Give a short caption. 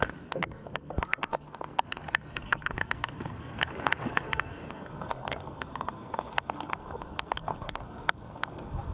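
Kayak paddle strokes splashing through shallow, fast-flowing floodwater, with many sharp raindrop ticks on the camera all through.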